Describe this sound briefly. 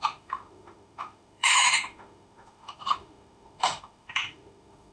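Irregular clicks, knocks and scrapes of cables being plugged into the metal-cased Aiyima A07 MAX amplifier: RCA plugs pushed into the input jacks, banana plugs into the speaker binding posts and a DC plug into its socket. A handful of the clicks are louder than the rest.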